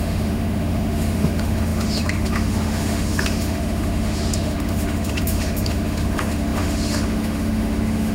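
A puppy licking and lapping at a cut lemon half, making faint, scattered wet smacking clicks. A steady low hum runs underneath.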